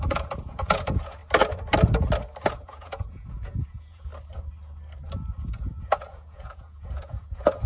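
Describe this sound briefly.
A rusty tin can being cut open with a knife and pried into a flat sheet.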